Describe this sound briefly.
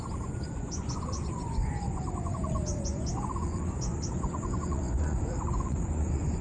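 Insects chirring in the hillside trees: a steady high buzz with repeated short trills, over a low wind rumble on the microphone.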